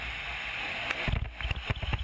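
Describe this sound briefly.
Dirt bike engine revving up and down as it is ridden hard, with heavy wind buffeting on a helmet-mounted microphone.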